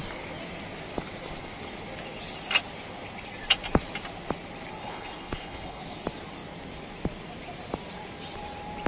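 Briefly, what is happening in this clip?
Outdoor town ambience: a steady background hum with scattered sharp clicks and a few short high chirps.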